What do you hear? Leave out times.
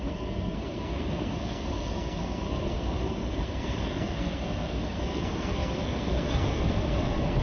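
Two Oslo Metro electric trains passing each other on the double track.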